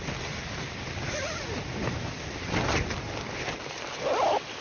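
Strong wind buffeting a backpacking tent, the nylon walls rushing and flapping, with a sharp snap about three seconds in.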